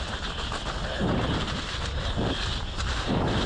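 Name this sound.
wind noise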